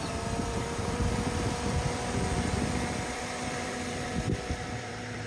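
A car driving along, heard from the car: steady road and engine noise with a faint, even whine. A single sharp knock comes a little before the end.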